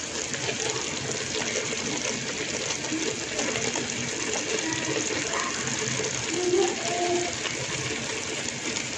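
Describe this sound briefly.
A pot of chicken kabsa, rice and chicken, steaming and simmering with a steady watery hiss.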